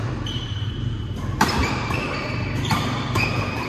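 Badminton doubles rally: rackets strike the shuttlecock in sharp cracks, the loudest about one and a half seconds in and two more near the end. Short high squeaks from players' shoes on the court mat come between the hits, over a steady low hum.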